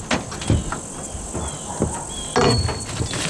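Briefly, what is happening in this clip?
Gear being rummaged through in a pickup's aluminium truck-bed toolbox.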